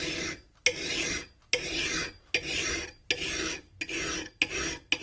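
A fine chainsaw file scraping steel on the edge of a vintage Hults Bruk double-bit axe, putting on the secondary bevel. About eight strokes, a little more than one a second, getting shorter toward the end before stopping.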